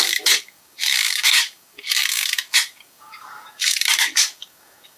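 Plastic toy blaster's wind-up knob being twisted, its clockwork motor ratcheting in four short bursts of about half a second each, with sharp clicks.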